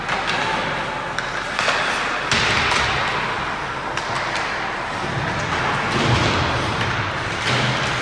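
Ice hockey rink during play: a steady wash of rink noise, with several sharp knocks from sticks and puck hitting the boards.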